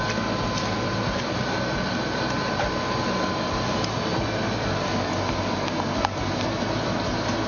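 Steady hum of kitchen machinery with faint high whines over it. Light clicks of stainless-steel utensils come through it, with one sharp tap about six seconds in.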